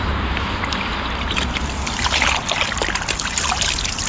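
Water sloshing and splashing as a cooler of caught fish is tipped out to release them into a creek, the splashes clustering a couple of seconds in, over a low wind rumble.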